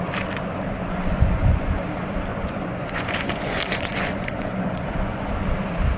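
Clear plastic packaging crinkling as a wrapped stainless-steel mesh strainer is handled, in short bursts that are busiest in the middle, over a steady low background hum.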